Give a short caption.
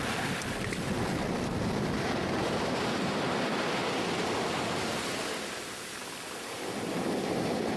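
Sea surf breaking and washing up a sand-and-shingle beach, mixed with wind buffeting the microphone.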